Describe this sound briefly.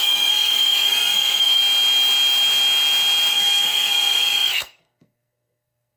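Electric drill spinning a cut cotton swab loaded with buffing compound inside a carburetor's brass needle seat, polishing the seat so the needle will seal and the carburetor stop flooding.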